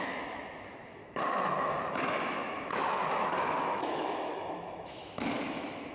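Pickleball rally: paddles hitting the hard plastic ball, a sharp pop every half second to a second, about seven in all. Each pop trails a long echo from the big hall.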